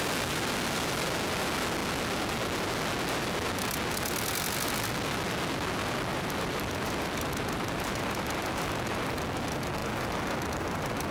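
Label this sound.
aircraft engine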